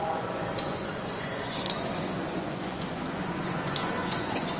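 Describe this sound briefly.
Cloth duster being wiped across a whiteboard in repeated strokes: a steady rubbing with scattered small ticks.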